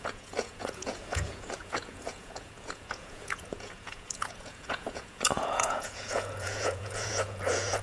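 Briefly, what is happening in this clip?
Biting and chewing crispy fried chicken, the crunchy breaded coating cracking in many short sharp crackles.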